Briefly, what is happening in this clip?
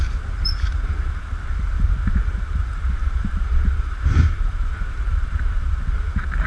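Steady rumble of a dog-drawn rig's wheels rolling over a gravel forest track, with wind on the microphone.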